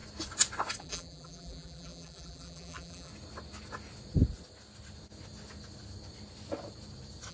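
Gloved hands fitting an engine mount bracket and hand-threading its bolts into a V6 engine block: a few light metal clicks near the start and one dull thump about halfway through.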